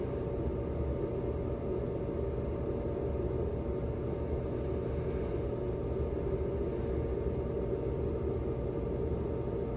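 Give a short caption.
Cooling fan of the unit loading a 40-cell 18650 scooter battery pack at about 23 amps, running steadily with a hum.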